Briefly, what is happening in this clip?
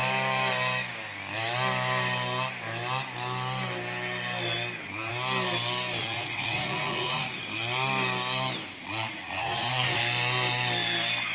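Petrol backpack brush cutter running loudly as grass is cut.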